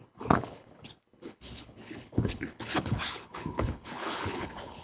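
Scattered soft knocks and rustles from someone moving barefoot on a wooden deck right beside the phone, with a brief hissy rustle near the end.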